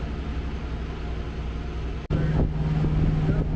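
Steady low mechanical hum, broken by an abrupt cut about two seconds in, after which a steadier, slightly higher pitched hum carries on.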